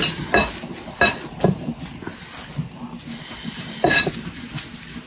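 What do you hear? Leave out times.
Cleaver chopping on a thick wooden chopping block.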